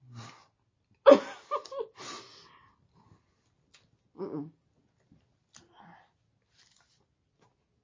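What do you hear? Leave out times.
Two people chewing and biting into buns without using their hands, with scattered small mouth clicks.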